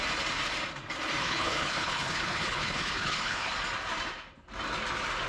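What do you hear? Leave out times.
Trolley (floor) jack rolled across a concrete driveway.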